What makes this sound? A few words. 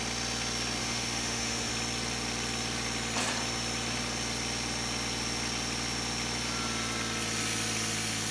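tractor engine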